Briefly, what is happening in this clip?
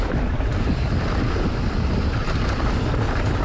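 Wind buffeting the microphone of an e-mountain bike rider on a trail descent, with tyres running over dirt and rock and the bike rattling and knocking throughout.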